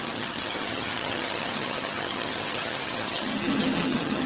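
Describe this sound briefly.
Steady rain in a tropical storm.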